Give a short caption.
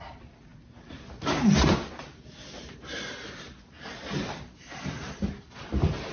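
Scuffle ending with a body slammed down onto a carpeted floor.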